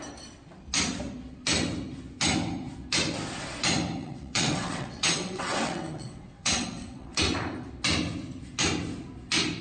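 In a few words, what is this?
hammer and chisel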